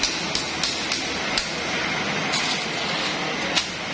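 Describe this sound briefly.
Rewri (sesame candy) forming and cutting machine running.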